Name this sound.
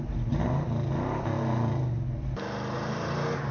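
engine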